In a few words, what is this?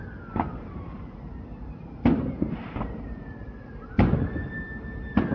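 fireworks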